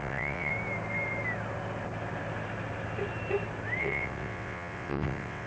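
A high whistled note that slides up, holds for about a second and drops away, then a second, shorter whistled note, over a steady low hum. A single sharp knock about four and a half seconds in is the loudest sound.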